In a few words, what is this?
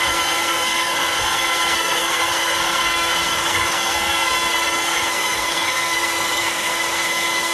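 CNC router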